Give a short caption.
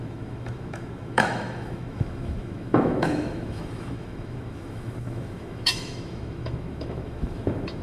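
Sheet-metal parts and tools knocking and clinking against a flat knitting machine's metal frame as a bracket is handled.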